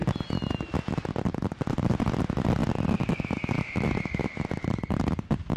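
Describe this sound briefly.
Fireworks: dense crackling and bangs throughout.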